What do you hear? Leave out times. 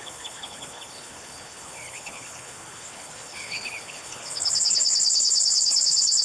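Chipping sparrow calling and singing.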